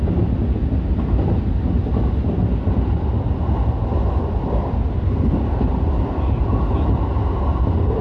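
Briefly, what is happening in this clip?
E231-series electric train running along the track, heard from the driver's cab as a steady rumble of wheels on rail.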